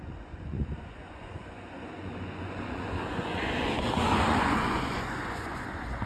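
A vehicle driving past close by, its road noise swelling to a peak about three and a half to four and a half seconds in and then fading, with wind gusting on the microphone.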